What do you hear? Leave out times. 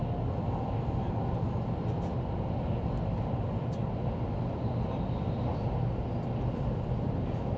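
Taiwan High Speed Rail 700T train running at high speed, heard from inside the passenger car: a steady rumble and rush of wheel, track and wind noise with a constant low hum underneath.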